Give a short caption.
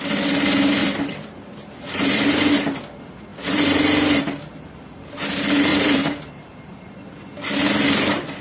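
Industrial sewing machine stitching in short runs.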